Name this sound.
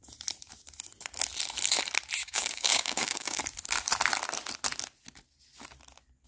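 card pack wrapper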